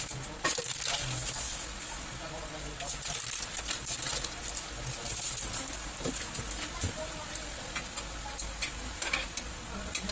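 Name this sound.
tongs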